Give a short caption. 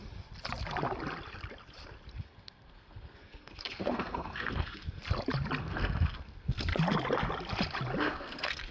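Kayak paddling: the paddle blades dip and splash in lake water stroke after stroke.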